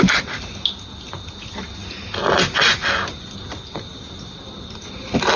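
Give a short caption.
Kitchen knife chopping the claws off raw chicken feet on a plastic cutting board.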